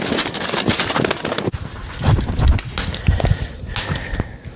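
Heavy-duty aluminium foil crinkling and crackling as it is pressed around a batch of ribs. It stops abruptly about one and a half seconds in, giving way to quieter scattered clicks and a few low knocks of handling.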